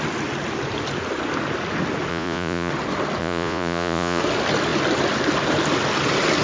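River water flowing, a steady rushing and trickling, a little louder in the second half.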